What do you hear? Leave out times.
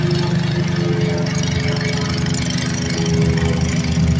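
Small homebuilt tractor's engine running as it is driven across a yard, a steady throb that grows fainter as the tractor moves away.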